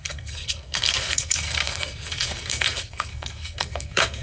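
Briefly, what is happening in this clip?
Blocks of dyed gym chalk crushed and crumbled by hand: a dry, crumbly crunching with frequent sharp cracks as pieces snap apart.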